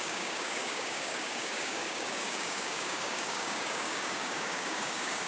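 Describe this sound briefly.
Fast-flowing floodwater rushing through a flooded street, a steady rush of water with no pauses.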